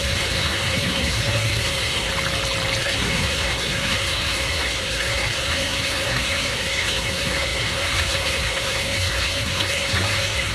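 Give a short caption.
Pool fountain jet arcing water into the pool, a steady splashing trickle, with a faint steady hum underneath.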